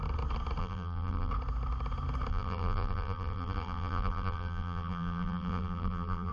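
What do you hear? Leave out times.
Racing kart engines at full throttle heard onboard. The engine pitch drops several times as the karts slow for corners and climbs again on the straights, over a dense, steady low rumble.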